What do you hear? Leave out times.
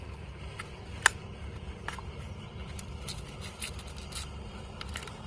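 Small clicks and scrapes of fishing tackle being handled as an offset hook is tied onto a fluorocarbon drop-shot leader, over a low steady rumble.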